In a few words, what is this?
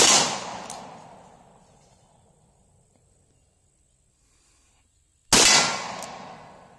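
revolver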